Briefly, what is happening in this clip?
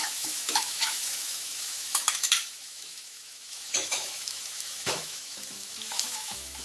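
Chopped onion and minced garlic sizzling in hot oil in a nonstick wok, stirred and scraped with a spoon.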